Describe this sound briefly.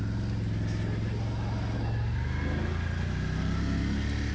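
ATV engine running while being ridden.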